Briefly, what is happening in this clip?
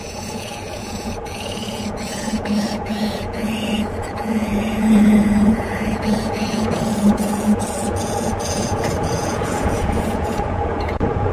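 Turning tool shaving a wooden blank as it spins on a lathe.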